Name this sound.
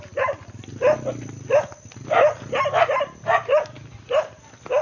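dog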